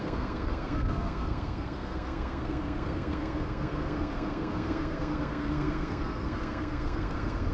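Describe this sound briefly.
Wind rushing over the microphone with tyre and road noise from a Raleigh Redux bicycle being ridden, plus a faint steady hum.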